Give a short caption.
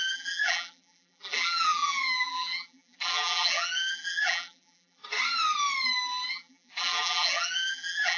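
Killer whale (orca) calls, about six in a row with short gaps, alternating between two kinds: a call that slides down in pitch and curves back up, and a buzzier call.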